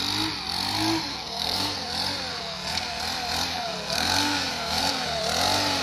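Radio-controlled boat's electric motor whining as it runs on the water. Its pitch rises and falls over and over, about twice a second.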